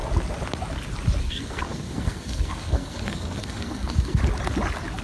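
Light rain falling on a mangrove creek and onto a plastic kayak: scattered, irregular drips and taps over a low, uneven background, with one sharper tap about half a second in.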